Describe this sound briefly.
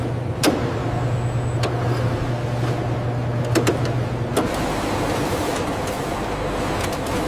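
Factory machinery: a steady electric motor hum from the tensile testing machine, with a few sharp clicks.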